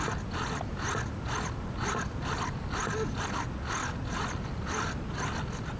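Small RC hobby servos whirring in short repeated strokes as their arms swing back and forth, about twice a second, with a sharper tick about once a second through the first half.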